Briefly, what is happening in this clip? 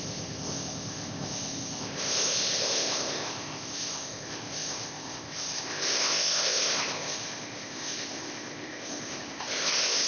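Snack food packing line running: a 10-head multihead weigher feeding a vertical packing machine.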